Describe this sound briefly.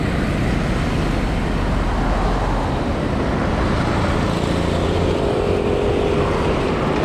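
Road traffic heard from a moving bicycle: a steady rumble of car engines and tyres, with vehicles passing close by.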